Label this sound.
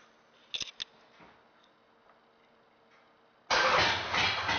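motorcycle engine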